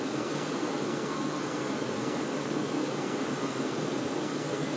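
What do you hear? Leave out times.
Industrial machinery running: a steady rushing hum like fans or blowers, with no clicks, strokes or rhythm.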